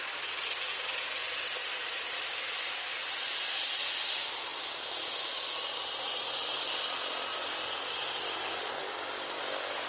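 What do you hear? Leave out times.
de Havilland Canada DHC-3 Otter floatplane's turboprop engine running after start-up, propeller turning.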